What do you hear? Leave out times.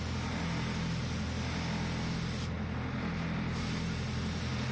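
A gravity-feed spray gun hissing as it sprays gold spray-on chrome coating, over a steady low motor hum.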